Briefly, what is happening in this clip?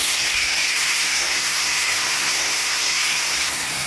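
Chapli kebab patties of minced meat sizzling steadily as they fry in ghee on a flat tawa griddle, with a few sharp knocks in the later part.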